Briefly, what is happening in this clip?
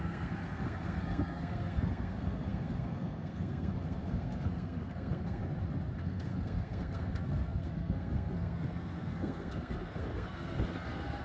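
Yanmar 820 rice combine harvester running steadily as it cuts lodged rice, a constant engine drone with the machine's mechanical din, joined by the engine of a tracked grain-sack carrier nearby.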